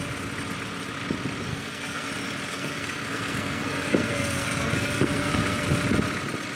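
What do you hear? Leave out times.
Vintage International McCormick tractor engine running steadily while pulling a plough.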